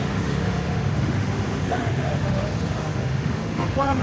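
Steady street traffic noise from idling and passing vehicle engines, with indistinct voices of people talking.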